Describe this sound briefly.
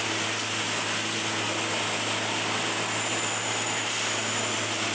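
Plasser & Theurer 09-3X Dynamic Tamping Express track machine working along the track.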